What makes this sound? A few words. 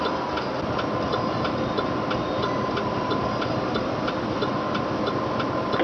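turn signal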